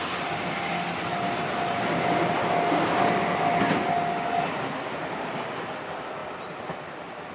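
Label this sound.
train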